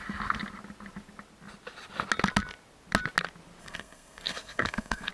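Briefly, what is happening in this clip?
Muffled sound from a camera mounted on the outside of a moving car.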